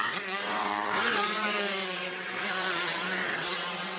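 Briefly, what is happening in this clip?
Racing VéloSolex-type 50 cc roller-drive two-stroke mopeds passing one after another, each engine's buzzing whine rising and falling in pitch as it goes by.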